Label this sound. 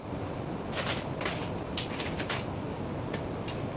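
welder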